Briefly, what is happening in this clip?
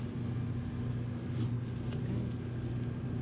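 Steady low machinery hum with a few faint clicks.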